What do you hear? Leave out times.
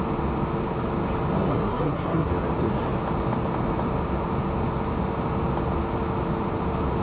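Steady room tone of fan noise with a constant low hum and a faint high whine, with a few faint ticks.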